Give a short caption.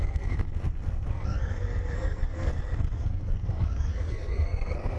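Traxxas Slash VXL RC truck heard from a camera mounted on it: a heavy rumble from the chassis and tyres running over gravel and grass. The brushless electric motor's whine rises and falls in pitch several times as the throttle changes.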